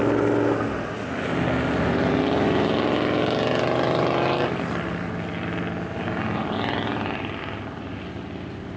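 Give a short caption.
Four-wheel-drive vehicles driving past one after another through soft beach sand, engines revving with climbing pitch.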